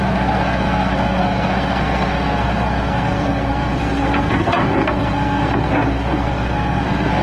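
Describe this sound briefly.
KOBELCO crawler excavator's diesel engine running steadily as it digs and loads soil into a dump truck.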